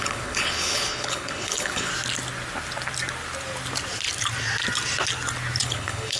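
Close-up chewing of a handful of rice and fish curry eaten by hand. Wet lip smacks and mouth clicks come thick and sharp from about halfway through. A steady low hum runs underneath.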